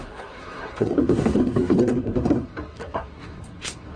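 Large porcelain floor tile worked into its adhesive bed with a suction-cup lifter: a rough grinding scrape lasting about a second and a half. Light plastic clicks follow as leveling clips are fitted at the tile's edge, with a sharper click near the end.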